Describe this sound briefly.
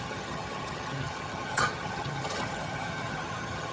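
Kitchen tap running into a stainless steel pot in a sink in two short stretches, between quieter spells of apple-snail shells clicking as they are stirred and rubbed in water.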